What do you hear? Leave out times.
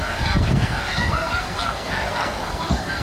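A large flock of snow geese calling, a dense, continuous chorus of overlapping honks.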